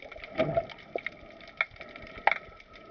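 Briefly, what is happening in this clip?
Muffled underwater sound heard through a GoPro's waterproof housing: water sloshing and gurgling around the camera, with scattered sharp clicks.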